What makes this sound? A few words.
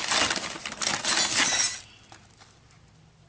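plastic bag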